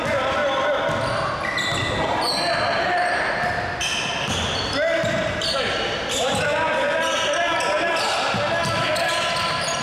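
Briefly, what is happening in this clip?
Indoor basketball game: a ball bouncing on the court and players and onlookers calling out and talking, echoing in a large hall. Short high squeaks and sharp knocks are scattered through it.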